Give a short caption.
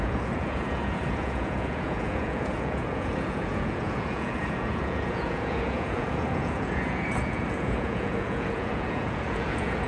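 Steady background din of a large, busy indoor hall: an even wash of noise with faint distant voices in it.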